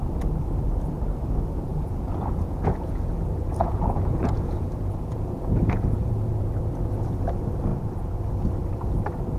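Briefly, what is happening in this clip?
Wind buffeting the microphone on a bass boat, a steady low rumble, with scattered small clicks and water slaps against the hull and a faint steady hum underneath.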